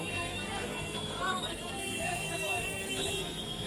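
Busy street ambience: people talking close by over the steady rumble of passing traffic.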